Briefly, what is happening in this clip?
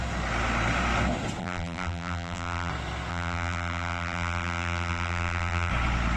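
Fire engine's diesel engine idling, a faint steady low hum.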